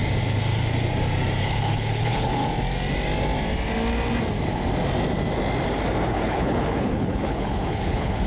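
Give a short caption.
Suzuki GSX250R's parallel-twin engine through its standard exhaust while riding.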